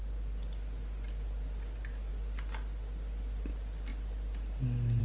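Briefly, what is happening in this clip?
Scattered light clicks of a computer mouse and keyboard over a steady low hum.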